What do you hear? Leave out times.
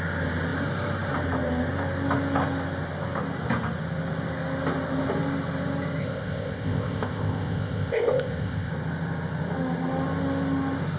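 Case CX210 crawler excavator's diesel engine running steadily, its hum shifting as the hydraulics work the boom and bucket and the machine tracks along. Several short metallic clanks.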